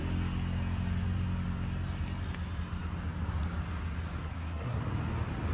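Outdoor ambience: short, high chirps from insects or birds repeating about twice a second over a steady low hum.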